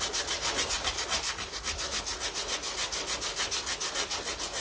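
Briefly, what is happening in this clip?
Green abrasive scouring pad scrubbing the rusty steel of a small lathe's carriage.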